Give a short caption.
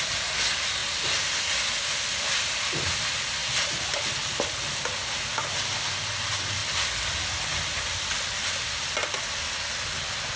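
Chicken and shredded lemongrass stir-frying in a metal wok: a steady sizzle, with the metal ladle scraping through the food and a few sharp clinks against the pan.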